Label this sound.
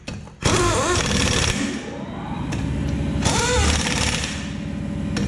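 impact wrench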